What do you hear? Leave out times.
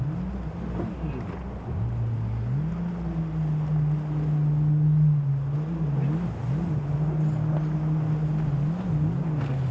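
Several motorboat engines running, their pitch rising and falling as the boats throttle up and down and pass, over wind and water noise.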